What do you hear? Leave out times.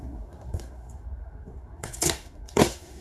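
A cardboard box being opened by hand: packing tape torn off and stiff cardboard flaps bent and scraped, giving scattered sharp crackles, rips and knocks.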